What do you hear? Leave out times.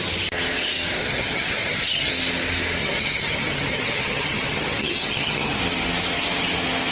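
Morning birdsong.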